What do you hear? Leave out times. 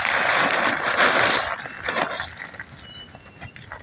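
Rustling and crinkling of a plastic cat-food bag being handled, with a few sharp taps.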